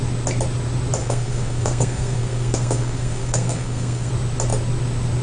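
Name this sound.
computer clicking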